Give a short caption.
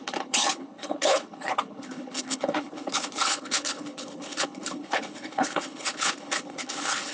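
Irregular sharp knocks and clatters of workshop handling.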